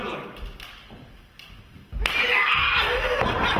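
A man's loud voice bursting in suddenly about two seconds in and carrying on to the end, with thuds of plastic juggling clubs knocked down onto the stage floor.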